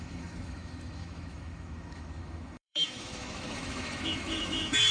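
Town street traffic: a steady low rumble of vehicle engines, broken by a brief cut a little under three seconds in. After the cut comes street noise with a few short high beeps, then a loud vehicle horn toot near the end.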